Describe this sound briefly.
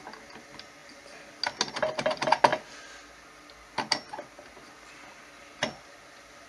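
Metal clinks and knocks of Polaris 350 two-stroke engine case halves being worked together over the crankshaft.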